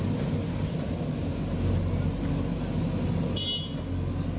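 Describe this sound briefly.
JCB 3DX backhoe loader's diesel engine running steadily under load while the backhoe digs.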